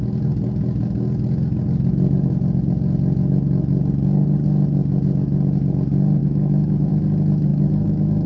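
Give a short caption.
Honda K20A3 2.0-litre inline-four idling steadily, just after being started.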